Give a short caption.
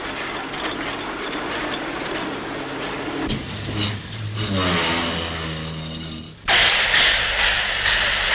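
Steam locomotive sounds.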